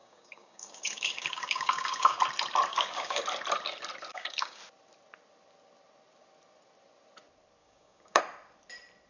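Liquid poured into a small glass measuring cup, splashing for about four seconds, then stopping. Near the end, a metal spoon knocks once against the glass, followed by a couple of ringing clinks.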